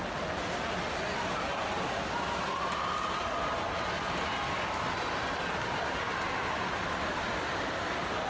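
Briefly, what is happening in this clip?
Swim-meet spectators in an indoor pool hall shouting and cheering a race, a steady dense wash of many voices with a few long drawn-out shouts.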